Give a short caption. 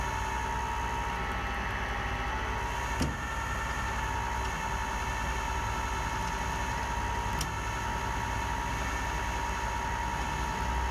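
Rollback tow truck's engine running steadily under load with a constant mechanical whine from the hydraulic winch drive, a few sharp clicks along the way.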